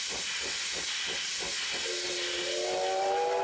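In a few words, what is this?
steam locomotive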